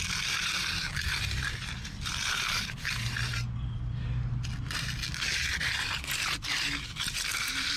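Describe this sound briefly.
Steel hand edger scraping along the edge of wet concrete beside a wooden form, in a run of strokes with short pauses. The concrete is still a little too wet for a clean final pass.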